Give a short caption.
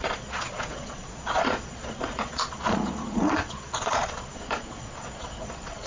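Crisp fried cornick (fried corn kernels) crunched between the teeth while being chewed.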